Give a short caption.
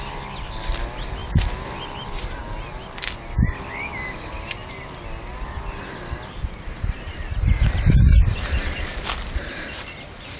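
Crickets singing in the grass, a steady high-pitched trill. A few low thumps on the microphone break through.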